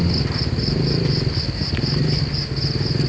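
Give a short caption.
Insects chirping steadily, a high, evenly pulsed trill that runs on without a break. Underneath sits a louder low hum.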